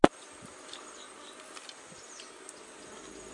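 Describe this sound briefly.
Insects chirping steadily.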